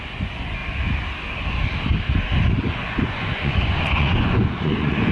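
Twin-engine jet airliner's engines running as it rolls along the runway: a steady whine over an uneven low rumble.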